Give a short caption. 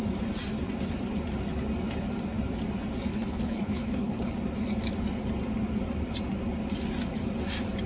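Steady low hum in a parked truck's cab.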